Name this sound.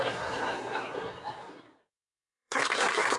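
crowd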